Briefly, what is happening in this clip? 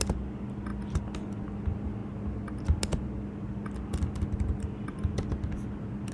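Typing on a computer keyboard: irregular key clicks in short runs, over a steady low electrical hum.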